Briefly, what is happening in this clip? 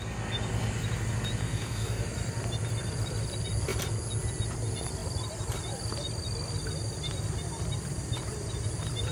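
Insects chirping steadily.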